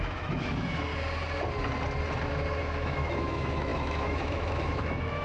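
Refuse truck's diesel engine running with a steady hydraulic whine, several tones that drift a little in pitch, as the truck's arm lifts a cart.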